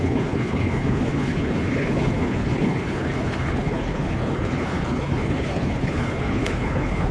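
Steady rumble of a White Pass & Yukon narrow-gauge passenger car rolling over the track, heard from inside the coach, with a single sharp click about six and a half seconds in.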